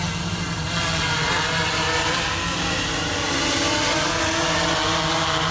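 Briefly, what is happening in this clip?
Quadcopter drone's propellers buzzing with a slowly wavering pitch as it flies in low and sets down on the path to land.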